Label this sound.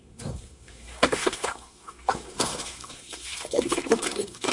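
fish splashing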